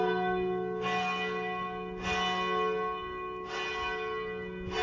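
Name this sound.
church bell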